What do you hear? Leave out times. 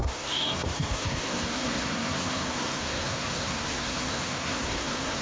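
Heavy rain pouring down in a steady hiss.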